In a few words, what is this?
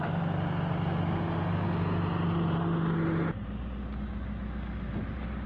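excavator engine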